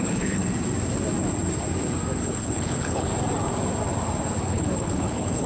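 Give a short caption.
Steady high-pitched insect drone, one unbroken tone, over a low rumble of background noise.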